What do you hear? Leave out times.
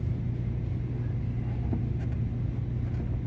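Steady low hum in the background, with a few sharp clicks and knocks of hard plastic as the air filter housing cover is pushed and worked into place by hand.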